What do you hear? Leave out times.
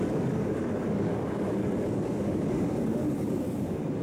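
ChS7 electric locomotive and its passenger coaches passing at speed.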